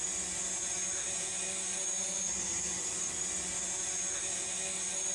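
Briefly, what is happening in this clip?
Small quadcopter drone's motors and propellers whirring steadily in flight.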